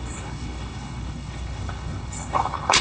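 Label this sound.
circuit board piece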